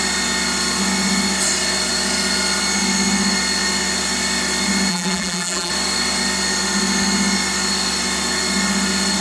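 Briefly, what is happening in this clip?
LIP 515 surface grinder running steadily, its wheel making spark-out passes over a steel part with no further downfeed as the table traverses back and forth.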